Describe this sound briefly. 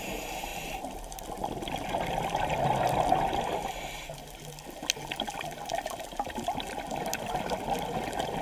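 A scuba diver's breathing underwater.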